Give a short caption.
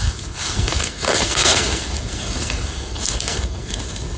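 Irregular crackling and rustling of dry grass and weeds being cleared.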